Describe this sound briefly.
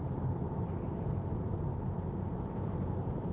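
Steady road and tyre noise, a low rumble, heard inside the cabin of a Tesla Model 3 electric car driving at speed.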